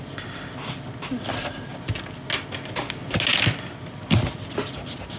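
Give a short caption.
Pencil sketching on sketchbook paper in short, faint strokes.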